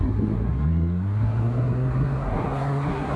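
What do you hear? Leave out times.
Toyota 4Runner's engine revving under load as it drives close past and ploughs through an icy mud puddle.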